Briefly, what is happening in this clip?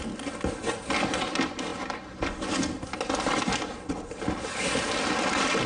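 Brown kraft packing paper crinkling and rustling as hands dig through it inside a cardboard shipping box.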